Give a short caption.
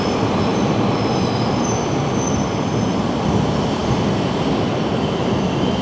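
E5 series Shinkansen pulling into a station platform and slowing to a stop: a loud, steady rush of running noise that slowly fades as it slows.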